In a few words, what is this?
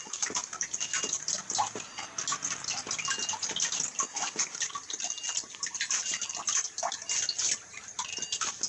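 clicks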